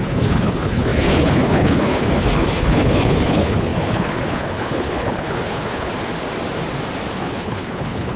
Île Renote, Trégastel, France - Waves crushing on a rock - from the side [Ile Renote ]
Marée montante. les vagues viennent s'écraser contre le flanc d'un rocher. Prise de son depuis le coté.
Rising tide. the waves crash against a rock. Heard from the side.
April 2019.
Bretagne, France métropolitaine, France, 22 April 2019